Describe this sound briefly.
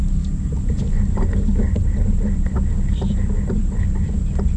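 Steady low rumble and hum picked up through an old GoPro's microphone, with a faint constant high whine and scattered light clicks and taps.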